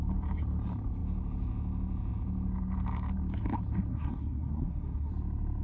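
Jet ski engine running steadily at low cruising speed, a constant low hum.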